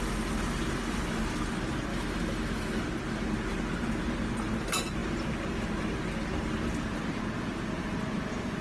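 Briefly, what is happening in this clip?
Commercial Ecolab dishwasher running on, its wash pump humming and the main jets spraying water through the stainless tank in a steady rush, with three sharp knocks along the way. The machine is still washing after its cycle should have ended, a fault the uploader traced to a bad controller.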